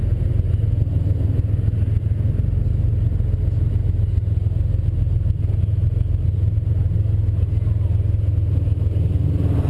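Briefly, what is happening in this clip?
The engine of a turbocharged 2007 Mustang's 4.0-litre V6 idling with a steady low rumble, heard close up from the hood.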